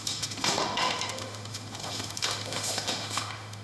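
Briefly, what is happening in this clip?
Scattered sharp clicks and crackles of a plastic bottle being handled on concrete.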